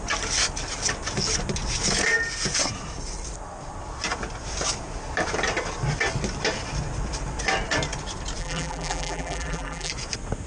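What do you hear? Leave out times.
Handling noises of a propane cylinder being swapped on a portable propane heater: scattered clicks, knocks and rubbing.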